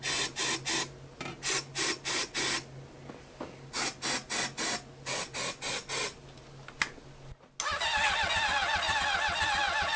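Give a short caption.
Honda CB750 air-cooled inline-four being cranked on the electric starter, with short hissing squirts of starting fluid into the intakes.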